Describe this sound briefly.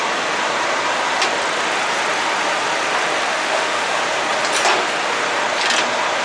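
Steady road and wind noise of a semi truck on the move.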